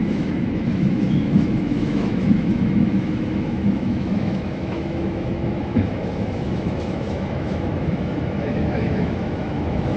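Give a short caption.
Cabin running noise of a London Overground Class 378 Electrostar electric multiple unit in motion: a steady low rumble of the wheels on the track, with occasional light clicks.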